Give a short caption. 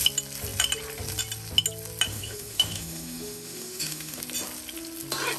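Chopped garlic and green onion sizzling in hot oil in a steel wok.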